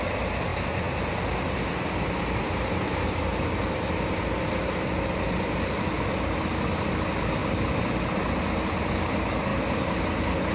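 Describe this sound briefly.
Engine idling with a steady, even drone.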